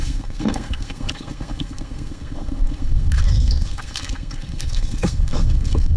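Water splashing and sloshing in shallow, muddy water, with many short irregular splashes over steady low-pitched noise.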